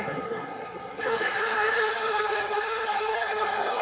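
A long, steady horn-like blast with several tones sounding together, getting louder about a second in, its upper tone sliding down in pitch near the end.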